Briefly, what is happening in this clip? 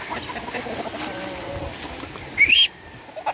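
Roosters clucking.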